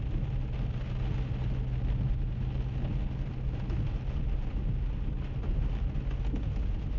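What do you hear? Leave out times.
Rain and hail pelting the car's roof and windshield, heard from inside the moving car as a dense patter of many small ticks, over a steady low hum of the car on the wet road.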